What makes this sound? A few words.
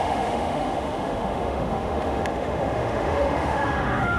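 traffic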